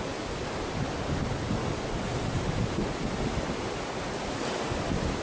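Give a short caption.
Steady rushing noise of wind and sea surf, with irregular low rumbles of wind buffeting the microphone.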